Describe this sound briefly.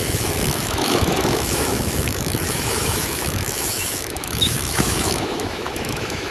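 Small sea waves washing and lapping against shore rocks, in rising and falling surges.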